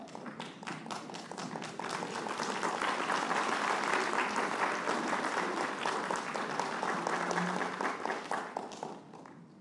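Audience applauding, swelling about two seconds in and dying away near the end.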